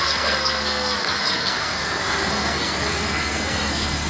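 Outdoor ambience: a steady low hum with a small bird chirping rapidly, about four high chirps a second, that stops about one and a half seconds in.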